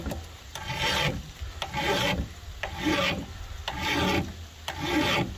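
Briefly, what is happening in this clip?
Flat file rasping across the steel rakers (depth gauges) of a chainsaw chain to lower the raker depth.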